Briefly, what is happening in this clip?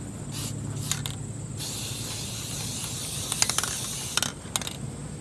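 Aerosol spray-paint can hissing in two long bursts.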